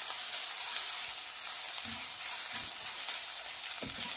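Fennel seeds, fenugreek seeds and grated ginger sizzling steadily in hot mustard oil in a black metal kadhai, being roasted (bhuna) while a silicone spatula stirs them, giving a few soft knocks against the pan.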